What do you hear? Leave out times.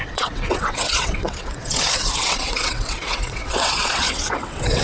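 Close-up eating sounds: chewing and mouth clicks, with the rustle of clear plastic gloves as hands pull apart steamed chicken.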